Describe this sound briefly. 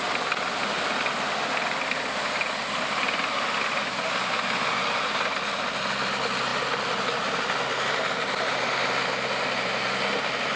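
Engine and running gear of a 5-ton tracked all-terrain vehicle, steady and loud as it drives along a flooded forest track and passes close by.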